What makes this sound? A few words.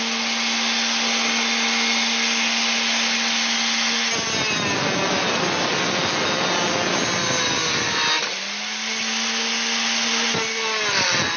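angle grinder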